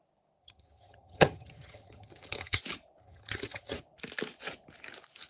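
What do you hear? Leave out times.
Slime being kneaded and squeezed by hand, crackling and popping in irregular clusters as air trapped in it squelches and bursts.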